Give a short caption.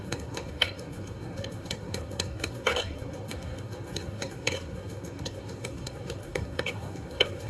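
Kitchen knife cutting through coconut-topped halwa in a glass dish, its blade clicking and tapping against the glass many times at an irregular pace, over a steady low hum.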